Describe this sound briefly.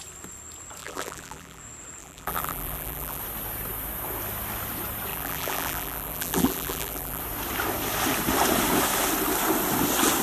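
Water splashing and sloshing as a person moves in a shallow creek, against outdoor insect and bird sounds.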